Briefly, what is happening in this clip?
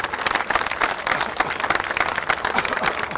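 Crowd applauding, with dense, irregular hand claps and one person clapping close by.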